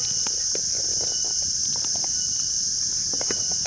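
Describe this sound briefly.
A steady, high-pitched insect chorus, with scattered light clicks and taps.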